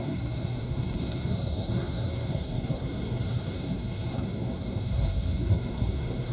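A golf driver strikes a teed ball: one sharp, loud crack near the end, over a steady outdoor hiss.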